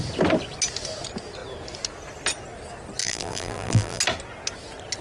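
Metal surgical instruments clicking and clinking as they are handled and set down on a table: a few sharp, scattered clicks, with a brief lower sound about half a second in.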